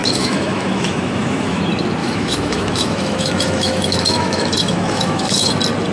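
Small dog's booties tapping on concrete pavement as it walks: a run of light, uneven clicks, busiest from about halfway through, with the sharpest tap near the end.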